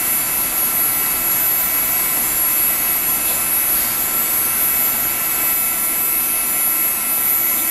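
Steady whirring hum of an SGI O2 workstation's cooling fan and drives while it reads an IRIX installation CD.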